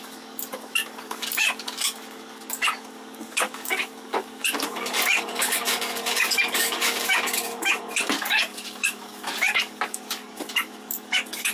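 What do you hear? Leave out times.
Rapid, irregular clicks and taps of a small dog's claws on a hard floor and against a wire dog crate as the dog is walked in and out of it on a leash. Under them runs a steady low hum.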